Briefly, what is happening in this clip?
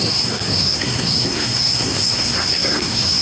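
Night insects chirping in a steady, evenly pulsing high trill.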